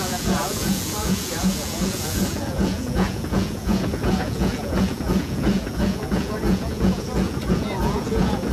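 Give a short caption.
Steam rack locomotive working, with loud steam hiss over a steady rhythm of exhaust beats.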